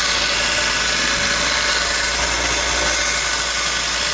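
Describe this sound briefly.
A small power saw with a thin blade cutting a piece of brass.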